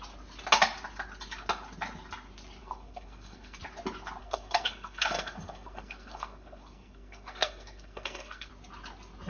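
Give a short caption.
American Bully dog chewing and crunching raw chicken bones: wet chewing with irregular sharp cracks.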